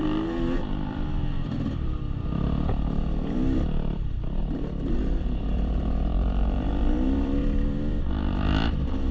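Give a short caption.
Yamaha YZ250X two-stroke dirt bike engine being ridden on a dirt trail, its pitch rising and falling over and over with the throttle.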